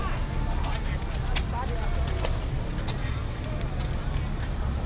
Shatian Rd., Shalu Dist. - Baishatun Matsu Pilgrimage Procession
Baishatun Matsu Pilgrimage Procession, A lot of people, Directing traffic, Whistle sound, Footsteps
Shalu District, Taichung City, Taiwan, 27 February 2017